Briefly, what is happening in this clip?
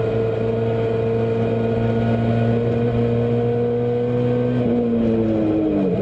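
Honda CRX race car's four-cylinder engine heard from inside the cockpit, pulling hard under full throttle.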